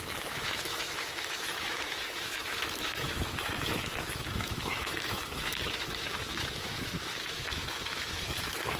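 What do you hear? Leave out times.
Steady crunching of gravel from travel along a loose gravel track, with many small clicks of stones.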